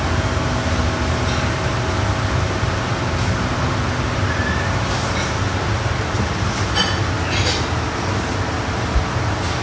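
Steady low rumbling background noise, with a couple of faint short clicks about seven seconds in.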